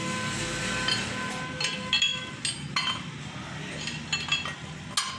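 Steel parts clinking and knocking as a 200cc CNG rickshaw crankshaft is handled and set down into a heavy steel cylinder stand. There are a dozen or so irregular sharp clinks over a steady background hum.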